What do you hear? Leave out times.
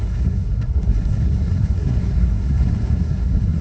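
Cabin noise of an Airbus A380 on its takeoff roll and climb-out.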